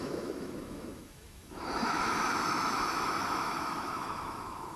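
A person's slow, deep breathing close to the microphone: one breath, a short pause, then a longer breath out that fades away.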